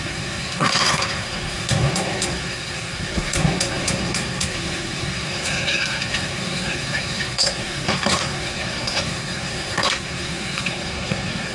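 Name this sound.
frying pan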